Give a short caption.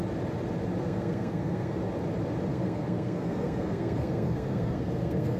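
Steady low rumble of a vehicle cruising at highway speed on a paved road, with no changes in speed.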